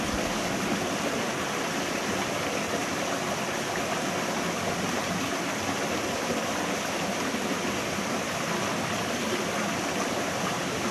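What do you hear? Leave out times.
Mountain stream running: a steady, even rush of flowing water.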